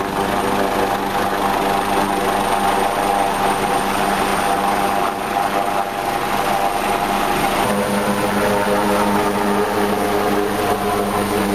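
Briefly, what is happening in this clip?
Rescue helicopter flying close by, its engines and rotor running loud and steady with a thin high whine.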